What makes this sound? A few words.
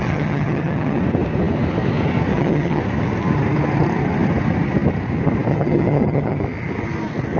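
road traffic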